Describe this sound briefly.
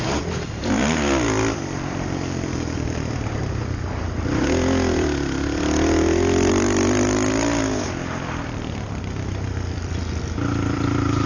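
Sport quad (ATV) engine being ridden around a dirt motocross track, revving up and down continuously, its pitch rising and falling with throttle and gear changes.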